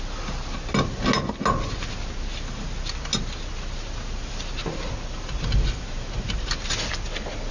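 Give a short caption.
Hand tools clinking and knocking now and then as wrenches are worked on the brake line fittings of a master cylinder.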